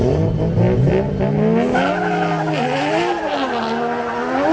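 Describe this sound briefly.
Drift car's engine at high revs, its pitch swinging up and down again and again, with tyres skidding on the track.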